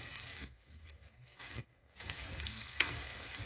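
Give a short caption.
Flour-coated Black Sea gobies frying in oil in a skillet, with a steady sizzle.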